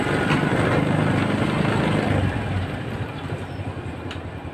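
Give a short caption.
Small motorcycle engine running while riding along a street, the engine sound swelling and easing several times with the throttle over a steady rush of road and wind noise.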